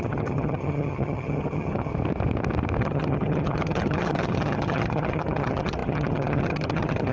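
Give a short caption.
Motorcycle running at road speed, its engine mixed with heavy wind rush on the microphone.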